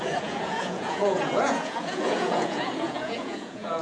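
Several people talking over one another: indistinct chatter in a room full of people.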